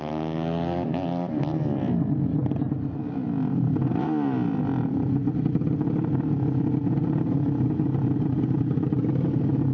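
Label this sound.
motorcycle engine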